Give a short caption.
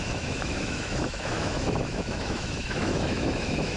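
Mountain bike riding fast over a dirt forest trail: steady tyre rumble with irregular rattles and knocks from the bike over roots and bumps, and wind buffeting the chest-mounted camera's microphone.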